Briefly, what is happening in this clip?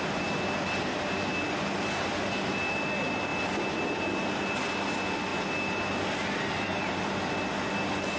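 Steady machine noise of a six-axis robot cell cutting and finishing a plastic car dashboard.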